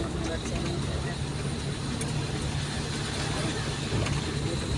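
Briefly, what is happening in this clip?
Engine and road noise of a van on the move, heard from inside as a passenger rides along.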